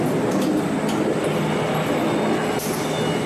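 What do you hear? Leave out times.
Open two-roll rubber mixing mill running, its drive and rolls making loud, steady machine noise with a low hum as a rubber sheet works through the rolls, and a few faint clicks.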